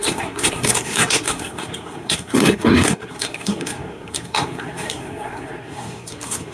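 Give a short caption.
Eating sounds: wet chewing and short squishy mouth clicks as tandoori chicken is torn apart by hand and eaten.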